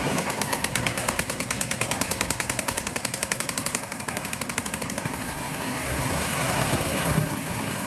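Vintage tractor engine running past at low speed with a rapid, even knocking beat. Other vehicle engines run underneath.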